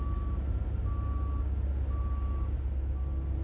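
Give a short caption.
Heavy diesel engines of paving equipment running with a steady low rumble.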